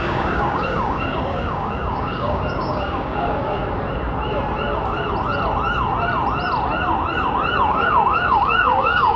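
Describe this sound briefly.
Vehicle siren in a fast yelp.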